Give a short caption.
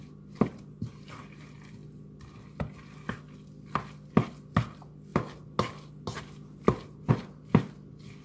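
A spoon knocking against a mixing bowl while stiff mashed potatoes are mixed with butter.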